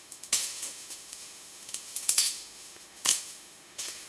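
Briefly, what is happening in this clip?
Brush and branches being hacked by hand with a cutting tool.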